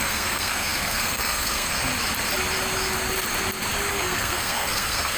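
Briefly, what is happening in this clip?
Night-time chorus of crickets and other insects, a steady high trilling with repeated pulsed chirps over it. A few faint short low calls and a few isolated pops, the pops plausibly from the small wood campfire, come through now and then.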